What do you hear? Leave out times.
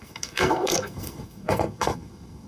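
Hard plastic toy doctor-kit pieces, a pair of toy glasses among them, being handled and set down.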